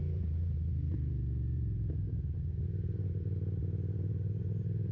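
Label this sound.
motorcycle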